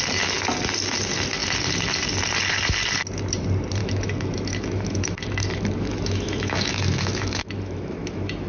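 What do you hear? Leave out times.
Hot cooking oil in a nonstick pan crackling and spitting with many sharp pops.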